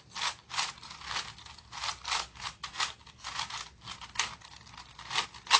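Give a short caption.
Budget plastic 4x4 Rubik's cube being scrambled by hand.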